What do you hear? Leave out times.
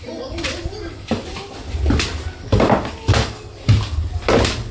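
Footsteps climbing a flight of stairs in a house.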